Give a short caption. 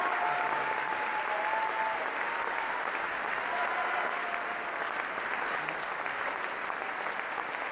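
A theatre audience and the cast applauding steadily through a curtain call.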